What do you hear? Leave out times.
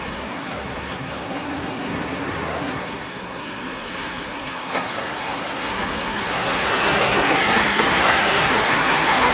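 Outdoor background noise.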